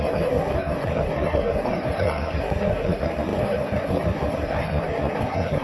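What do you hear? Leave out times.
John Deere 720 two-cylinder diesel tractor engine running with a steady, even putt.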